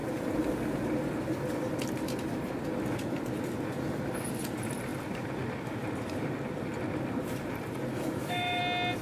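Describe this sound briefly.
Regional Express train running along the line, heard from inside the carriage: a steady rumble of wheels and running gear with scattered clicks.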